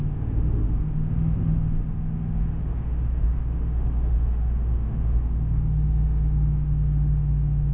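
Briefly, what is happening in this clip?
2021 Ram 1500 TRX's supercharged 6.2-litre V8 running while driving, a steady low drone.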